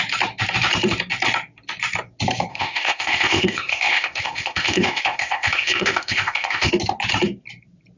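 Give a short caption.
Typing on a computer keyboard.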